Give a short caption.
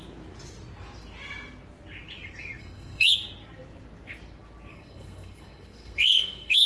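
Male red-whiskered bulbul singing.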